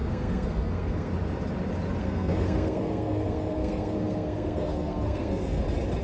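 Cabin of a Hino AK8 diesel bus on the move: steady engine and road rumble, with a steady engine hum coming in about two seconds in.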